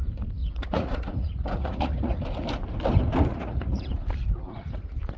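A long wooden log dragged over stony ground, scraping and knocking irregularly against rocks and timber.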